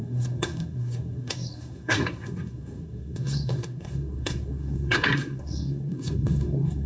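A deck of divination cards being shuffled by hand: sharp slaps and snaps of the cards at irregular intervals, the loudest about two and five seconds in, over a low steady hum.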